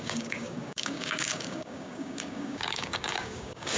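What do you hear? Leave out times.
Close handling noise: irregular rustling and scraping of fabric and plastic, broken by sharp clicks, as a plastic water bottle, a padded laptop sleeve and a canvas tote bag are handled.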